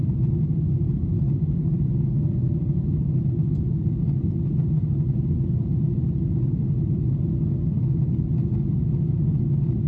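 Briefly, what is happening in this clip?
Steady drone of a Boeing 747-8i's four GEnx-2B engines heard from inside the passenger cabin, a deep even hum that holds without rising or falling.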